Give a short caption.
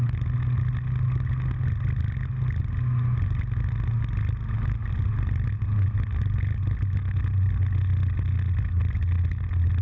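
Yamaha FJR motorcycle's inline-four engine running steadily at riding speed, with rushing noise and a constant clicking rattle from a GoPro loosely mounted on the front fairing.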